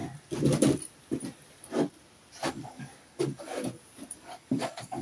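Irregular short knocks, scrapes and shuffles as a heavy black cast-iron stove is manoeuvred by hand.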